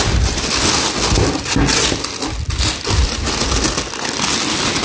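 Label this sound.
tissue paper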